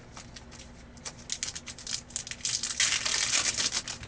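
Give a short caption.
Baseball card packs being opened and handled: wrappers crinkling and tearing in bursts, with quick clicking as cards are flipped through one after another.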